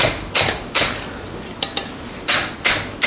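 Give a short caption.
Hand wire brush scrubbed in quick strokes over a forged steel keychain held in tongs on the anvil.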